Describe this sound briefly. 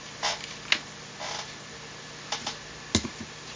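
Small flush side cutters snipping the wire leads of through-hole resistors.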